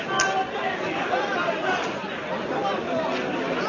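Indistinct chatter of several people talking and calling over one another, with a brief sharp sound about half a second in.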